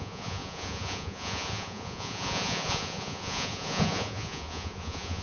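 Thin plastic bag crinkling and rustling as it is opened and handled, over a steady low hum.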